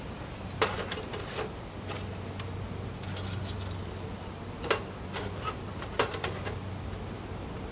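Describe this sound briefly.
Thin titanium panels of a Winnerwell woodburner stove clinking and tapping as the stove is taken apart and packed flat: a few sharp metallic clicks.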